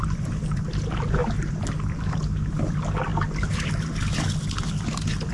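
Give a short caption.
Water lapping and trickling against a small fishing boat, with scattered small splashes and ticks over a steady low hum.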